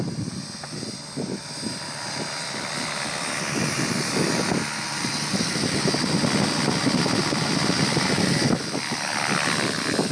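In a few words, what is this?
RC helicopter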